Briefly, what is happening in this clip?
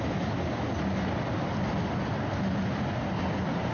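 A boat's engine running steadily, a low drone under a loud, even rush of water and wind.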